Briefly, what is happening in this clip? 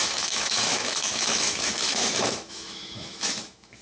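Shiny gift-wrapping paper crinkling and tearing as a Lhasa Apso chews and noses into a wrapped present. The paper rustles in two spells.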